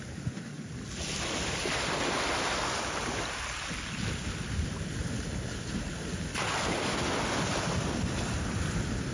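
Wind buffeting the microphone over the wash of choppy harbour water, with a louder gust about two-thirds of the way through.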